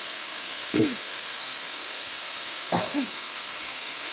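Airbrush spraying water through to rinse out water-based liquid mask: a steady hiss of compressed air and spray. Two short sounds falling in pitch come about a second and two and a half seconds in.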